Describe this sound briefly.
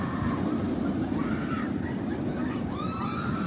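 Steady rumble of the VelociCoaster steel roller coaster train running along its track, with riders' screams rising and falling over it several times.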